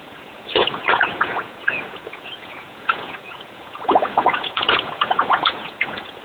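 A terrier puppy with its muzzle in a plastic water bowl, making faint scattered clicks, splashes and scrapes in short clusters, busiest about three and a half to four and a half seconds in.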